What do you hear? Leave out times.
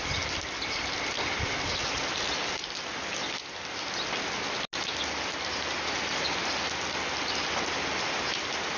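Steady rain falling, with many individual drops ticking close by.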